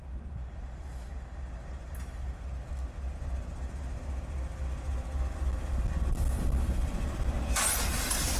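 Norfolk Southern GE diesel freight locomotives approaching and passing close by: a steady low engine rumble that grows louder as the units draw level. A short burst of hiss comes near the end.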